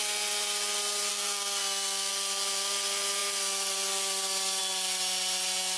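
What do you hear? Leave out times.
Small two-stroke gas chainsaw.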